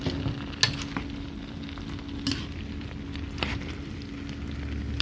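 Chow mein noodles sizzling in a pan over high heat as they are tossed and stirred. The utensil knocks and scrapes against the pan about six times.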